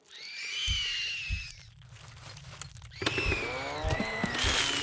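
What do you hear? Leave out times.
Sound-designed screeches of giant spiders.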